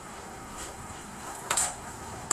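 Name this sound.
spoon stirring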